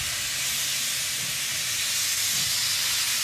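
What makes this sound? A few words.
steam locomotive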